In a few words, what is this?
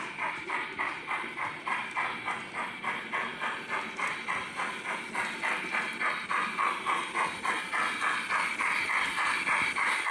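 model locomotive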